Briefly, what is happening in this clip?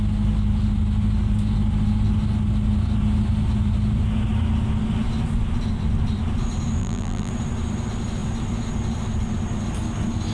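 Optare Olympus double-decker bus running along the road, heard from inside on the upper deck: a steady low engine drone with tyre and road noise and faint rattles.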